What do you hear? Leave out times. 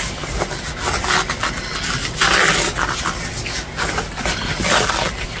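Self-adhesive medical wrap being pulled off the roll and stretched around a rifle stock.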